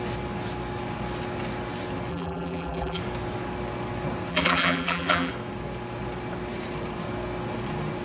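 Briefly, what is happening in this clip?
Noodle sheeting machine running with a steady hum.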